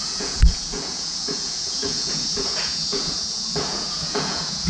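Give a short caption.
A steady, high-pitched chorus of insects trilling.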